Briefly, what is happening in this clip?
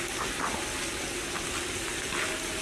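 Chicken pieces and chilli powder sizzling in an aluminium pot over a wood fire: a steady hiss with scattered small pops.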